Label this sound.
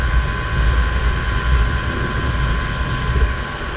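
boat motor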